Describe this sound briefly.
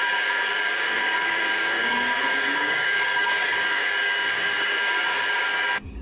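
Small drill press running with a steady high whine as its twist bit bores a hole into a wooden block.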